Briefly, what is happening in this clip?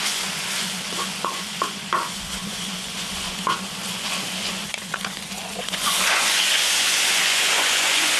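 Frying on a large round pan.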